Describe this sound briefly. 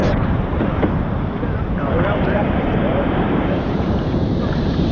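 Sea water sloshing and splashing at a water-level camera beside a surfboard, with wind on the microphone.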